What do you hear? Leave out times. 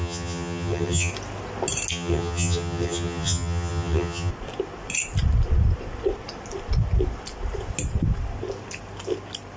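A person eating noodles with a fork: chewing and mouth sounds with scattered sharp clicks and a few dull low bumps.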